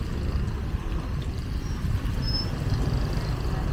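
Street ambience dominated by a steady, fluttering low rumble, with a couple of faint short high chirps around the middle.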